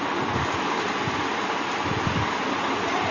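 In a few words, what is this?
background noise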